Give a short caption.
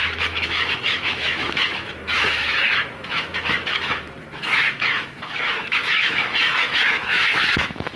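A utensil stirring and scraping thick chocolate dough in a plastic mixing bowl as flour is worked in, in repeated irregular scraping strokes.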